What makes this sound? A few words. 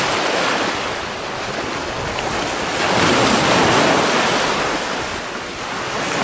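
ocean waves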